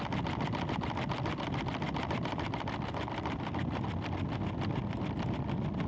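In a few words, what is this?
wind noise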